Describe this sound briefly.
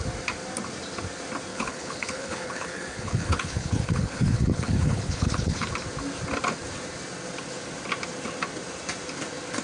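Small scattered clicks and rubbing from hands and a tool working on the circuit board of an opened cassette radio. Bursts of low rumble come a few times, over a faint steady hum.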